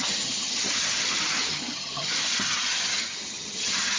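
Hobby servo motors in the feet and hips of a 3D-printed walking robot, whirring and grinding through their gears as they step. The whir swells and fades in a repeated rhythm.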